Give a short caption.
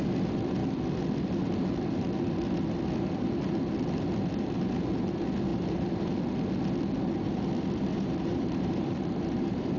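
Boeing 767-300's jet engines heard from inside the cabin, spooling up to takeoff thrust.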